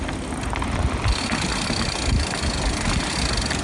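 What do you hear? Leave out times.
Mountain bike rolling down a dirt and rock trail: a steady rolling noise of tyres on dirt, with scattered knocks and rattles as the bike goes over bumps.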